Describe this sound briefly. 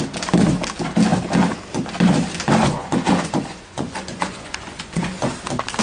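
A cat scrabbling and batting around inside a cardboard box: irregular knocks, thumps and scratches on the cardboard.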